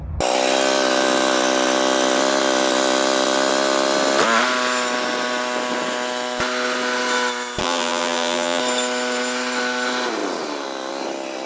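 Woodland Mills portable bandsaw sawmill cutting through an old pole: a steady, high whine with many overtones that starts suddenly about half a second in, rises a step in pitch about halfway, then sags and cuts off shortly before the end.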